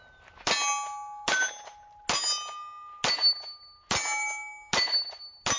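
Eight pistol shots from a Walther PPQ SC subcompact at a steady pace of a little under one a second, each hit answered by steel targets ringing with clear metallic tones that fade before the next shot.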